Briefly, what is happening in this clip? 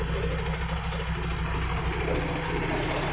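Diesel engine of a MAN truck tractor running at low revs, a steady low hum.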